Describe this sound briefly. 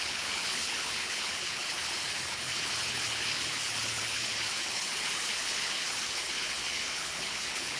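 Very heavy rain pouring down in a windstorm: a steady, loud hiss that does not let up.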